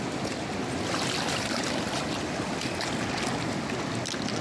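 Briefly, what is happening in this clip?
Shallow river running over stones, a steady rushing of water.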